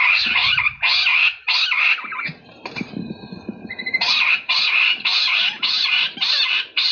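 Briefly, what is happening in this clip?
Bush quail calling.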